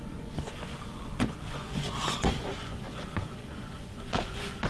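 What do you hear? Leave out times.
A scattering of soft knocks and taps.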